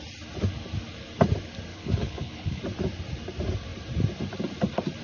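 Manual gear lever of a 2019 Toyota Corolla hatchback, fitted with a Scion tC short shifter, being worked through the gates: a string of short, irregular knocks and clicks, the sharpest about one and a half seconds in.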